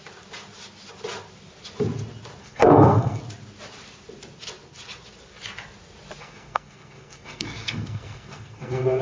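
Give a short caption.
Sharp craft knife trimming pressure-sensitive laminate along the edges of an acrylic block: faint scraping cuts and small clicks. A few louder knocks are scattered through.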